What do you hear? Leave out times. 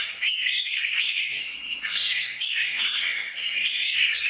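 Red-whiskered bulbul singing in long runs of quick, varied warbled and chirped notes, broken by a few short pauses.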